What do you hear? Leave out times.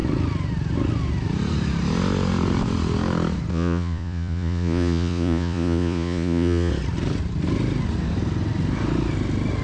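Trail motorcycle engine running continuously, its pitch rising and falling with the throttle.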